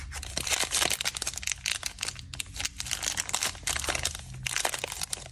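A plastic candy-bar wrapper crinkling as it is picked up and handled, a continuous run of irregular sharp crackles.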